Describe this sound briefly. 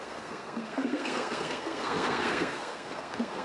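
Small wind-driven waves lapping and washing over a rocky shoreline.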